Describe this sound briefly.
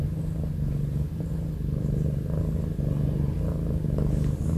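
Domestic cat purring steadily, close to the microphone.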